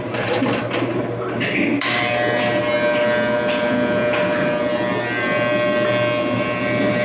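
Corded electric hair clippers click on about two seconds in, then run with a steady buzz as they are brought to the man's head for a #0 clipper shave.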